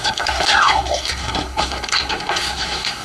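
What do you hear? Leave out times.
Irregular plastic and metal clicks, knocks and scrapes as an internal card reader is slid into the front drive bay of a PC case.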